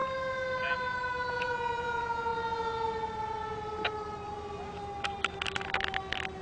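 Fire engine siren sounding one long tone that falls slowly and steadily in pitch. A cluster of short sharp sounds comes about five to six and a half seconds in.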